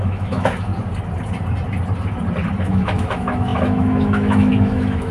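Whole fish frying in hot oil in a metal wok, with a steady sizzle. A metal spatula scrapes and clinks against the pan as the fish are turned, sharply about a second in and again near the end.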